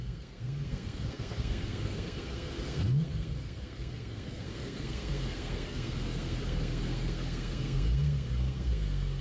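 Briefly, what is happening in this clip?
Porsche GT4's flat-six engine running at low revs.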